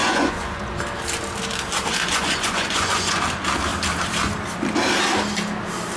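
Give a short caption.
Wheel pizza cutter rolling through baked pizza crust and scraping over a wooden board, in a series of irregular crunching, rasping cutting strokes.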